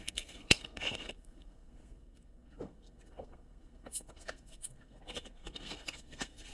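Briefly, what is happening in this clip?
Thin plastic water bottle crackling and clicking as it is handled and drunk from, in two clusters of sharp crinkles.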